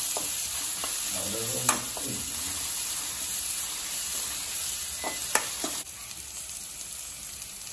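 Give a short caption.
Onions, garlic and curry leaves sizzling in hot oil in a kadai, with a metal spoon scraping and clinking against the pan as they are stirred.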